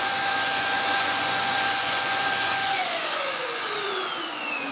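Wagner electric paint spray gun running: a steady high motor whine over a strong rush of air while it sprays. About three seconds in it is switched off and the whine falls in pitch as the motor spins down.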